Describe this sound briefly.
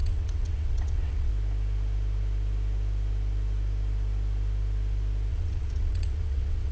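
Scattered clicks of a computer mouse and keyboard, in small clusters with pauses between them, over a steady low hum.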